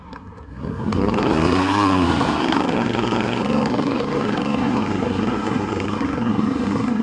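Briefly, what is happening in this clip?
Off-road vehicle engine revving hard under load in a sand pull.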